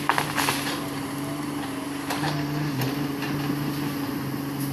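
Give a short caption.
Hitachi Zaxis hydraulic excavator's diesel engine running steadily as the machine works, its pitch wavering slightly under load. Sharp knocks come at intervals.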